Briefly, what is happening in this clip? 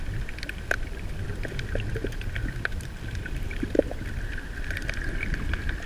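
Underwater ambience heard through a GoPro 3 in its waterproof housing: a steady, muffled wash of moving water with a low rumble, and many faint scattered clicks and crackles.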